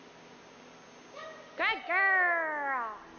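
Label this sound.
dog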